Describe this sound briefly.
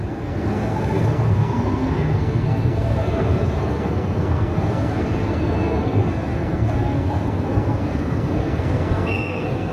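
Escalator running with a steady mechanical rumble, mixed with the indistinct chatter of people around it.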